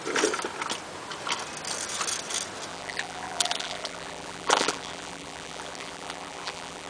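Light clicks and taps of small plastic toy dishes and bowls being handled. They are scattered and irregular, the loudest about four and a half seconds in, and thin out near the end.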